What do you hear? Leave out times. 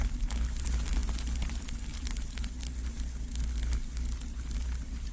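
Bicycle tyres rolling over a wet gravel track, a continuous crackle dotted with small clicks of grit and stones, over a steady low rumble.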